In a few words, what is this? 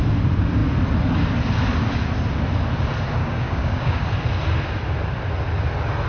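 jet airliner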